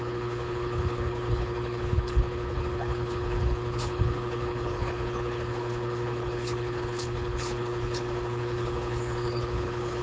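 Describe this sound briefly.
Steady mechanical hum of a running motor, holding several fixed tones, with a few faint clicks and taps from eating and utensils on top.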